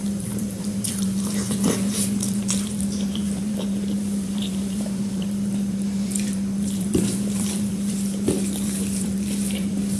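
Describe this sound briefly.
A person eating chicken biryani by hand: chewing and lip smacking, with scattered small clicks and squelches of fingers working the rice, over a steady low hum.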